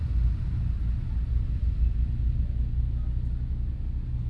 vianden, grand rue, motorbikes
A group of motorbikes driving up the small, narrow cobblestone pavement road that is crowded by tourists at this saturday afternoon. The microphones nearly clipping on the deep motor resonance.
Vianden, Hauptstraße, Motorräder
Eine Gruppe von Motorrädern fährt die schmale enge Kopfsteinpflasterstraße hinauf, die an diesem Samstag Nachmittag voller Touristen ist. Die Mikrophone übersteuern fast durch die tiefe Motorenresonanz.
Vianden, grand rue, motocyclettes
Un groupe de motards remonte la petite rue pavée et étroite remplie de touristes un samedi après-midi. Les microphones sont presque assourdis par le bruit profond des moteurs.
Project - Klangraum Our - topographic field recordings, sound objects and social ambiences
Vianden, Luxembourg